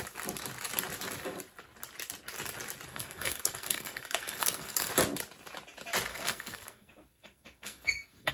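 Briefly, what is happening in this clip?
Plastic LEGO pieces being handled and pressed together.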